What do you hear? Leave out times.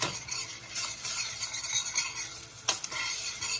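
A large metal spoon stirring a thin garlic-and-chicken-broth sauce base in a stainless steel saucepan, with sharp clinks of the spoon against the pot over the sizzle of the hot liquid.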